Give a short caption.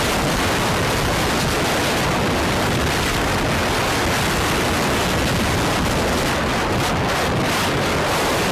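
Loud, steady wind rushing over a phone's microphone as the phone is held out on a motorcycle riding at high speed.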